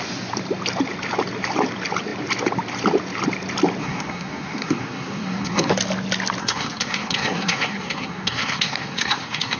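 A toddler's hands slapping and splashing water on a swimming pool's shallow step: a run of quick little splashes and trickles, busier from about five and a half seconds in.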